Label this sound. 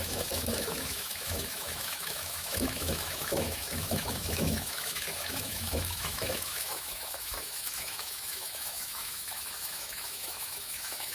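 bamboo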